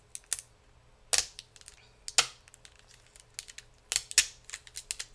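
Sharp, irregular clicks and taps of fingers and fingernails working on the back of a laptop LCD panel, peeling the tape off its video cable connector and unplugging the cable. The loudest clicks come about two and four seconds in, over a low steady hum.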